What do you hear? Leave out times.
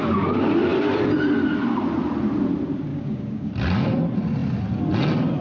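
Car engine revving hard while drifting, the pitch swinging up and down.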